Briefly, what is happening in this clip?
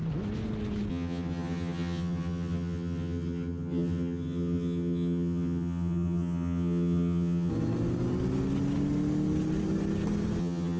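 Suzuki Hayabusa 1300's inline-four engine pulling through the gears on the road. The revs climb and drop back at each shift.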